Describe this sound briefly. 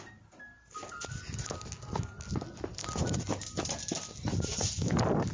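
A person running with a phone in hand.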